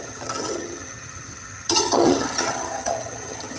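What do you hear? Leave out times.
A spoon knocking against a large aluminium pot and scraping through sliced okra in oil as it is stirred.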